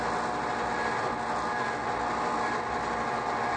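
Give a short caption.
David Brown 995's three-cylinder diesel engine running steadily under load as the tractor pulls a three-bottom plow through the soil, heard from the cab.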